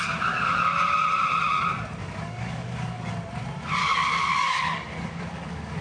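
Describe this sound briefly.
Tyres screeching under a 2009 Cadillac CTS-V's supercharged V8 during a burnout at the drag-strip starting line.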